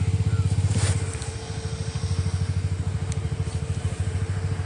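A small engine idling steadily with a fast, even low throb. A short sharp noise comes about a second in.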